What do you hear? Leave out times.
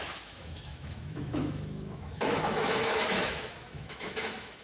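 Water pouring and splashing off a wet stainless tabletop gas stove onto a tiled countertop as the stove is tipped up to drain, in a few gushes.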